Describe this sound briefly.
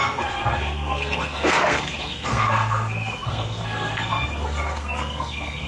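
Chickens clucking and chirping in short calls throughout.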